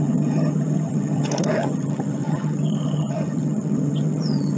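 Spinning reel being cranked as the line is reeled in: a steady low whir, with a brief scrape about one and a half seconds in.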